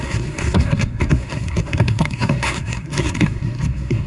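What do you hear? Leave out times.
Scattered small clicks, knocks and scrapes of hands and parts being worked while fitting a heater core tube into place, with a few short rustling scrapes, over a low steady hum.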